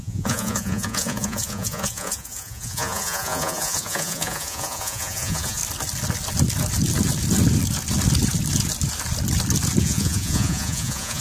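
Mineral spirits being poured in a steady stream from a plastic jug. The pour starts about half a second in and stops near the end.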